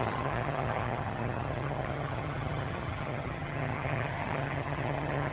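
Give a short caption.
Street traffic on a wet road.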